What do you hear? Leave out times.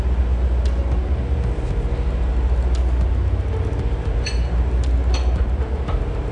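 Steady low machinery hum.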